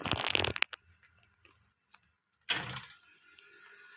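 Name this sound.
incubator door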